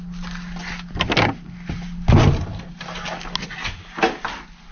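Metal latch handle of an old wooden door rattled and worked, with a heavy thud about two seconds in as the door gives, and a few lighter knocks after.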